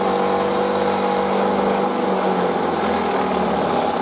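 Electric bench grinder motor running steadily at full speed, with a pencil's tip held to the spinning wheel to sharpen it.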